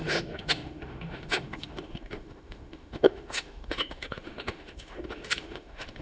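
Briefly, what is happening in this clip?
Close-miked chewing and biting of braised bullfrog meat, a run of many short irregular clicks and crunches.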